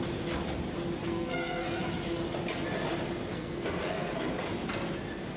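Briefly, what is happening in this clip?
Rotor aluminium die-casting machine and its workshop running: a steady hum under continual metallic clatter, clicks and knocks.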